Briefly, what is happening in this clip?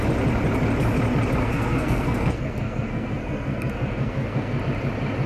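Narrow-gauge train's diesel locomotive running with a loud, steady low rumble.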